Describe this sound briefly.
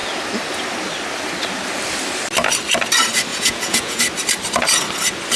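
Machete blade chopping and splitting bamboo strips.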